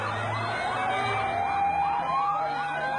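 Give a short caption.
Several emergency sirens sounding at once, overlapping and rapidly rising and falling.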